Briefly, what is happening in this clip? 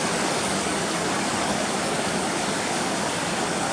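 Koshi River in high flood, at danger level, rushing past the barrage's concrete piers: a steady, even rush of turbulent water that does not change.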